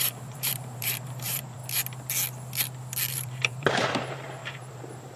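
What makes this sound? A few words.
ratchet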